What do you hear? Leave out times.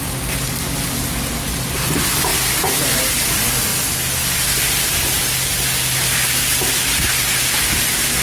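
Spicy chicken and chopped vegetables sizzling on a hot round iron griddle pan as they are stir-fried with wooden spatulas.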